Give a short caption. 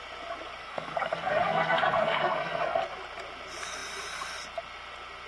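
Scuba regulator breathing heard underwater: a short high hiss as air is drawn through the demand valve.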